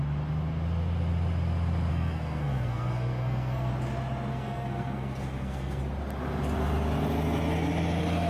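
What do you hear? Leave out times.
Diesel city bus pulling away.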